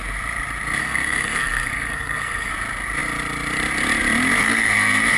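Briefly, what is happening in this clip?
Vehicle engine accelerating hard several times.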